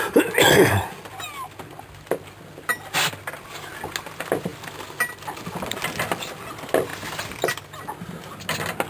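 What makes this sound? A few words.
knocks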